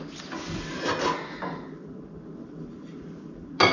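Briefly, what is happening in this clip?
Kitchen handling sounds: a frying pan moved about on a gas hob and a plate handled, making several separate clatters and knocks.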